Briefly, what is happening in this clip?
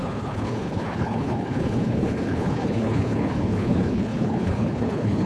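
Passenger train coach running along the track, heard from on board.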